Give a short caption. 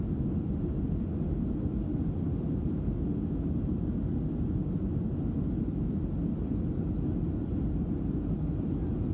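Steady low rushing drone of a jet airliner's cabin in flight: engine and airflow noise heard from a window seat, unbroken throughout, with a faint steady high whine above it.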